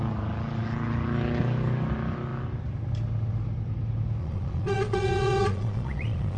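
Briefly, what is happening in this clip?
Heavy trucks driving past with their diesel engines running.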